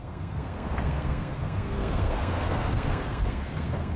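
Surf washing on the shore, a steady rushing noise, with wind rumbling on the microphone.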